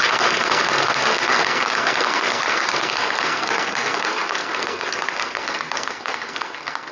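Audience applauding: many hands clapping together, slowly dying away toward the end.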